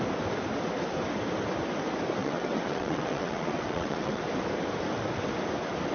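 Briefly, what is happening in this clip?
Steady rush of a mountain creek flowing over a small waterfall.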